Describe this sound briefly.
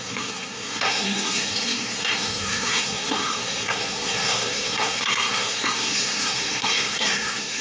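A spatula stirring chicken pieces and shallots in a hot frying pan, with sharp clicks and scrapes against the pan over the sizzle of frying.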